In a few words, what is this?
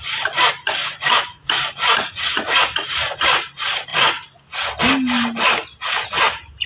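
handsaw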